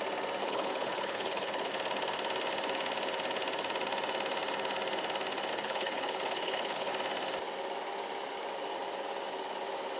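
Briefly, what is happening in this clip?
Several Eumig super 8mm film projectors running together, a steady mechanical whirring clatter.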